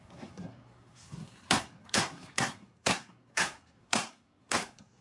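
A hammer striking the plastic body of a Dyson ball upright vacuum in a fast run of about nine sharp blows, roughly two a second, starting about one and a half seconds in.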